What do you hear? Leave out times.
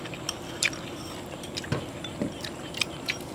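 Chopsticks and spoons clinking and tapping against porcelain rice bowls during a meal, as scattered single clicks.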